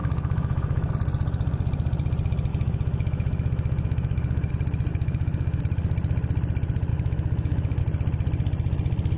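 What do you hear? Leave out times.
A long-tail boat's engine running steadily at speed: a loud, constant low drone.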